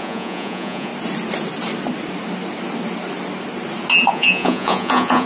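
Clinks and knocks of hands working chapati dough in a glass mixing bowl, the glass ringing briefly at some knocks. It is quiet at first, with a quick run of knocks about three and a half seconds in.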